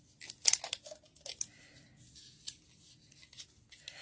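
Handling noise from a squashed clear plastic Christmas ornament turned and fiddled with in the fingers: a cluster of short clicks and crinkles about half a second in, then a few fainter ticks.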